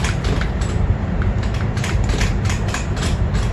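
Dirt bike front brake lever being pumped repeatedly, a quick run of clicks and creaks about three or four a second. The pumping pushes the caliper pistons back out against newly fitted brake pads.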